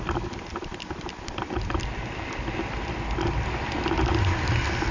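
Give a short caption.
Wind rushing over an action camera's microphone on a paraglider in flight, a steady buffeting with constant crackling and rustling.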